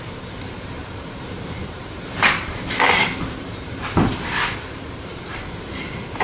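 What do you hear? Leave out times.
Pecan halves rattling and clicking in a small plastic container as they are picked out by hand, in several short clattery bursts.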